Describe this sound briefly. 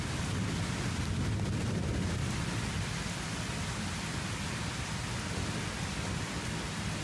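Thunder rumbling in waves over steady rain.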